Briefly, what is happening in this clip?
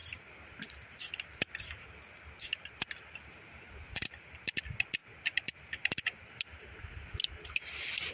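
Heritage Rough Rider single-action .22 revolver being cleared by hand: many sharp metallic clicks and ticks at an irregular pace as the cylinder is turned notch by notch at the open loading gate and the spent .22 LR cases are pushed out.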